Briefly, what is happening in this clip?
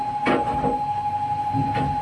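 A steady high-pitched tone sounds throughout.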